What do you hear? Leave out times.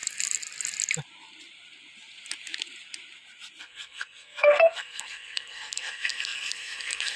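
Paneer cubes frying in hot oil in a pan on a portable gas camping stove.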